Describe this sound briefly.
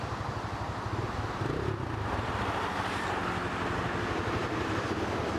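Steady motor-vehicle and road traffic noise, with engines running and a continuous low rumble.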